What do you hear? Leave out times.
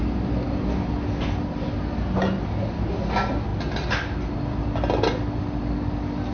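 Bingsoo snow-ice machine running, its motor turning the ice block against the shaving blade with a steady hum.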